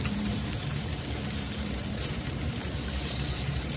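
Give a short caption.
Marinated meat slices sizzling steadily on an electric grill plate, with a few sharp clicks of metal tongs against the plate as the pieces are turned.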